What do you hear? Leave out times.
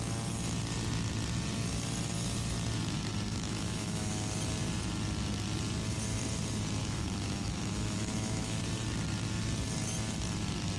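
Engine-powered brush cutter running at high revs while cutting grass, a steady buzzing drone whose pitch sags and recovers several times.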